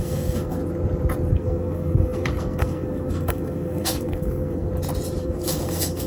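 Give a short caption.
Cat crunching dry kibble from a wooden bowl, irregular small crunches and clicks, over the steady hum of a fan heater. A few brief rustling noises.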